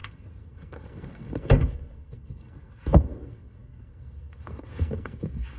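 Two dull thumps about a second and a half apart, then a few lighter clicks and rustles near the end: handling knocks inside a car's rear cabin.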